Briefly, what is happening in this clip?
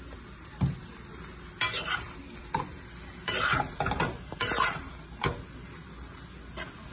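A metal utensil stirring fried rice in a pan, scraping and knocking against the pan at irregular moments over a faint steady sizzle.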